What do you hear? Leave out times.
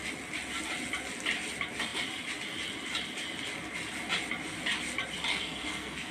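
Fried rice sizzling in a wok over a gas burner, with a metal ladle scraping and clanking against the pan again and again as it is stirred and tossed.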